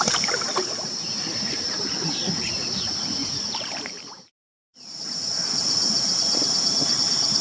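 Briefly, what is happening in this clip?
Steady high-pitched drone of rainforest insects, with faint knocks and water sounds from a paddled canoe.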